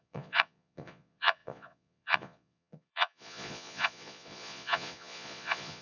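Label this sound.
clock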